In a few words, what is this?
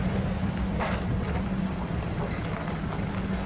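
vehicle engine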